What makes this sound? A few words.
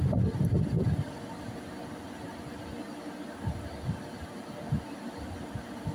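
wind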